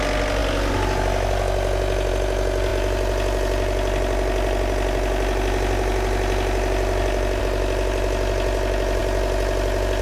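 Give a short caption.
Volvo Penta TMD22 four-cylinder turbocharged marine diesel idling steadily.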